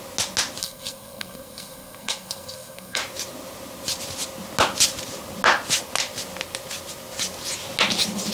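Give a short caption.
Knuckles and finger joints cracking as a man presses and bends his hands against each other.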